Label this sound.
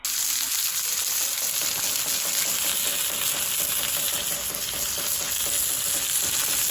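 sizzling steak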